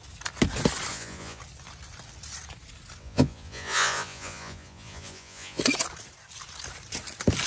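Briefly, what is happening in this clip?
Dry and green corn leaves rustling and scraping in irregular swishes as someone walks through a row of standing corn, pushing past the plants, with a few sharp knocks.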